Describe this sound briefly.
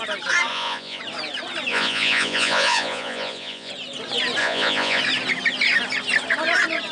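A crowd of caged chickens, young birds and chicks, calling all at once.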